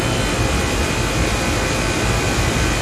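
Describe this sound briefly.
Rooftop R22 package air conditioner running steadily in test mode with its newly replaced compressor, a low steady hum under an even rush of fan air, while refrigerant is charged into it.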